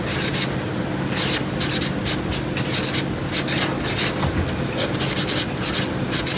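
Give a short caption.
A pen writing on lined notebook paper: faint, short scratching strokes in quick runs, with brief pauses between words.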